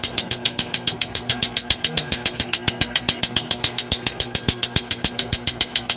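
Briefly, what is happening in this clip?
Lato-lato (clackers).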